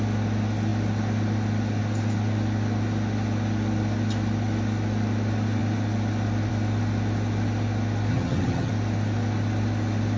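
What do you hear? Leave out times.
Electric dog grooming clippers running with a steady, unbroken hum while trimming the dog's head and face.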